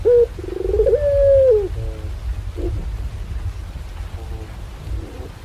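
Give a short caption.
Puter pelung dove, a domestic Barbary dove kept for its coo, giving its coo over and over.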